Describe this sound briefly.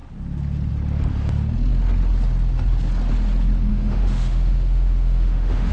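Boat's outboard motor idling low under light clicks and knocks of gear being handled.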